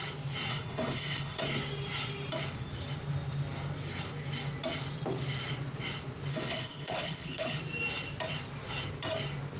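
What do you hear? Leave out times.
Plastic slotted spatula stirring flattened rice (poha) flakes in a nonstick pan.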